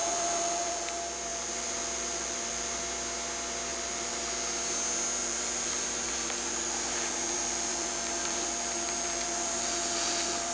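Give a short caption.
Two Boucher 2100 standard gauge tinplate electric locomotives running double-headed, a steady motor-and-gear whine and hum as they pull a freight train along the track.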